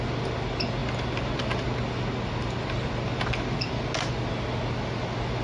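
Scattered computer keyboard clicks as a web address is typed, with one louder click a little past the middle, over a steady low hum.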